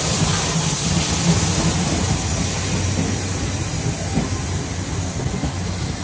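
Steam locomotive C11 123, a JNR C11 tank engine, hissing steam as it rolls slowly past, followed by a brake van and coaches rolling by. The sound fades gradually as the locomotive moves away.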